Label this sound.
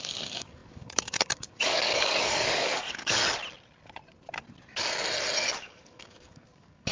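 welding arc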